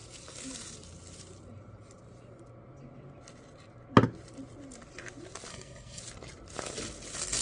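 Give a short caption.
Paper and ribbon rustling and crinkling as a ribbon tie is unwound from a handmade paper junk journal.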